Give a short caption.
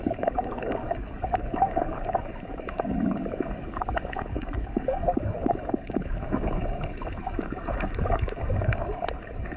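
Muffled underwater water noise picked up by a submerged action camera: continuous sloshing and gurgling, with scattered clicks and pops throughout.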